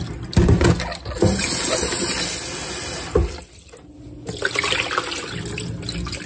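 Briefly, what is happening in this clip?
Tap water running into a stainless steel bowl of raw beef short ribs in a sink as they are rinsed by hand.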